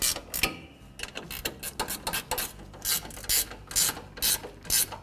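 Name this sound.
ratchet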